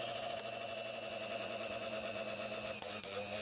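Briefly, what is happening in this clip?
Mixer grinder's universal motor running at full speed on freshly fitted carbon brushes, a steady high whine.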